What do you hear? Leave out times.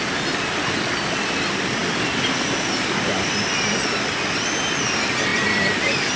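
Creek water rushing steadily over logs and rocks.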